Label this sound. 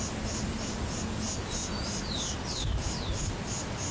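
insect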